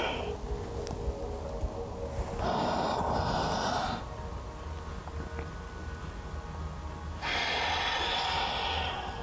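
A woman's slow, deep yoga breaths, heard as soft rushes of air: one dying away at the start, then two long breaths, about two and a half seconds in and near the end, each lasting a second or two, paced with her cat-cow spine movements.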